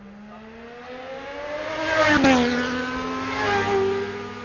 Jacksons Ln, Scarborough, UK - gold cup 2022 ... 600cc qualifying ...
the steve henshaw gold cup 2022 ... 600cc qualifying group 1 and group 2 ... dpa 4060s clipped to bag to zoom f6 ...
16 September